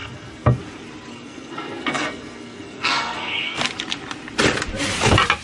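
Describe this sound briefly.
Kitchen counter handling sounds.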